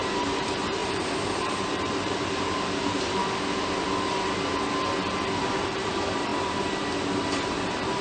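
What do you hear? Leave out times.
Steady drone of factory machinery or ventilation, holding a few constant tones.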